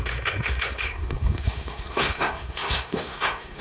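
Ceiling fan running, with a quick run of sharp light clicks in the first second and a few more scattered clicks later.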